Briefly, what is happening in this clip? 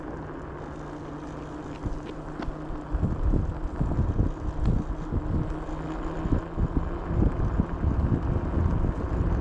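A vehicle engine running at a steady pitch, with heavy wind buffeting on the microphone.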